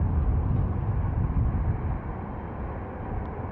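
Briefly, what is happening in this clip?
Distant Antonov An-124 taxiing, its four D-18T turbofan engines running with a steady broad jet noise.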